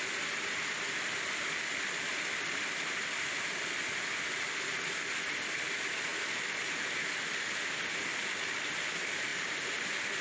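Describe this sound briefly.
Small waterfall pouring down a rock face and splashing into a shallow pool: a steady, unbroken rushing hiss of falling water.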